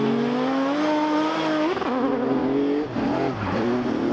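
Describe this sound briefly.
Rally car engines being driven hard on an ice track, revving high, climbing through the gears and dropping on each lift, again and again as the cars slide through the corners.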